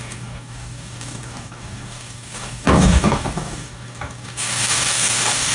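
A loud thud about two-thirds of the way in as the heavy electric pressure cooker is set down on the countertop, then loud rustling and crinkling of the plastic bag being pulled off it.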